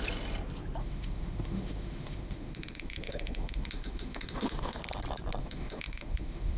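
Fixed-spool feeder reel clicking rapidly in quick irregular runs as a hand works its spool, starting about two and a half seconds in and lasting nearly four seconds.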